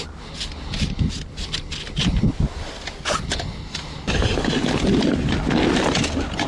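A wooden ice-fishing tip-up being handled and folded up: a string of light clicks and knocks, then, about halfway through, louder scraping and rustling as it is laid against a fabric carry bag on the ice.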